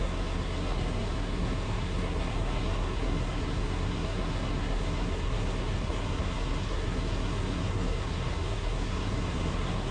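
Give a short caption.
Steady drone of a tour helicopter's turbine and rotors, with a strong low hum and thin steady whines above it, unchanging throughout.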